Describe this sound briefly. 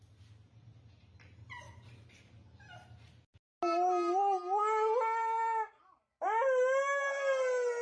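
Siberian husky howling: a run of long howls that rise and fall in pitch.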